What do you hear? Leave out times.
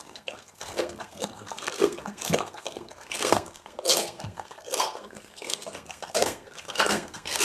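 Pit bull chewing raw meat and bone close to a microphone: a steady run of irregular bites and chews. Some are much louder than others.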